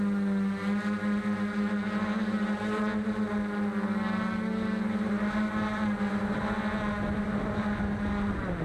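Quadcopter's four Emax MT2216 810KV brushless motors and propellers droning at a steady pitch as it descends, then falling in pitch near the end as the motors slow for landing.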